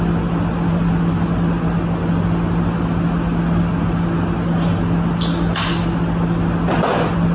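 A steady low hum, with two sharp knocks: one about five and a half seconds in and a louder, slightly longer one a little over a second later.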